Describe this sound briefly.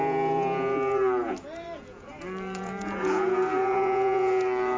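Cattle mooing: two long, loud moos one after the other.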